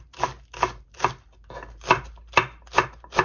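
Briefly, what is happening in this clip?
Kitchen knife slicing green onions on a wooden cutting board.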